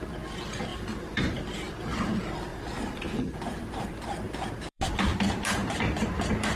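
Wire whisk scraping and clicking against a metal pot while stirring thickened chocolate pudding. The sound drops out for an instant a little past halfway, then the clicks come quicker and louder.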